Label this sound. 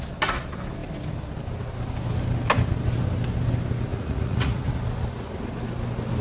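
machine hum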